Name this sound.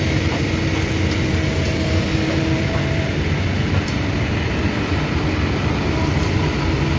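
excavator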